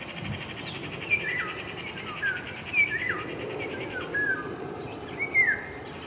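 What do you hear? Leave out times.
A songbird singing.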